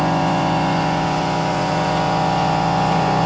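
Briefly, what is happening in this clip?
A loud, steady drone made of several unchanging held tones, like a machine hum.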